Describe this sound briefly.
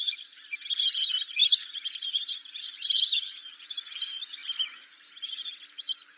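Lesser whistling ducks calling as a flock: many high, rapid whistles overlapping in a constant chatter.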